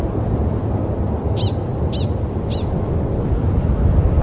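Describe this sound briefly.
Prairie dog barking.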